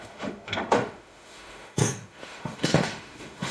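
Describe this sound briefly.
Steel parts clinking and scraping as a bolted bracket and the belt clutch pulley are handled and fitted back in place. It is a series of irregular metallic clanks.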